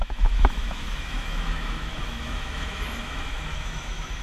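Street traffic and riding noise picked up by a cyclist's GoPro moving through city traffic: a steady rumble and hiss, with a few sharp knocks and rattles in the first second.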